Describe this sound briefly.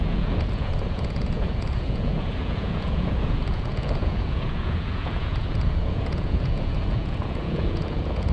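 A vehicle driving on a dirt road, its engine and wind on the microphone making a steady rumble.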